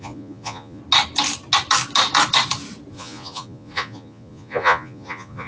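Clicks and taps of small parts being handled and fitted on an e-bike's handlebar: a quick run of about eight sharp clicks between a half and two and a half seconds in, with scattered lighter ticks around it.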